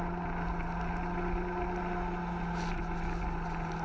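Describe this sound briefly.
Hison 1400 cc mini jet boat's engine running under way at a steady pitch, with a constant rush of water and wind.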